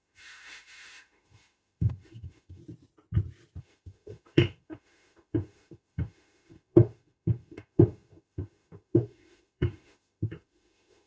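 Wooden rolling pin rolling out thin pastry dough on a wooden worktop. It starts about two seconds in as a rumble with a knock at each stroke, about two a second. Before it comes a brief soft hiss of flour being sprinkled over the dough.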